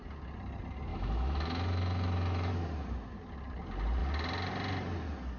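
Peugeot 1.3 HDi four-cylinder diesel engine running cold with a knocking rattle, revved up twice. The rattle on cold start is diesel knock, traced to the injectors with a leak-off test.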